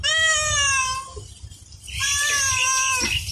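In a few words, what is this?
cat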